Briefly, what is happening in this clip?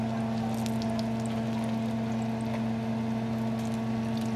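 Hot oil sizzling and crackling around a breaded mozzarella stick deep-frying in a skillet, with a steady low hum underneath.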